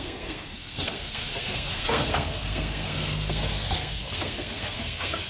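Automatic rapid test kit assembly machine running: a steady hiss over a low hum, with sharp clacks of its mechanism, one right at the start, another about two and a half seconds in and another near the end.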